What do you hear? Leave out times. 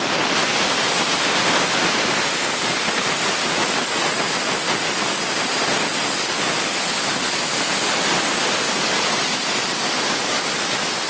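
CNC plasma cutter torch cutting sheet metal: a loud, steady rushing hiss from the arc and its air jet, running without a break.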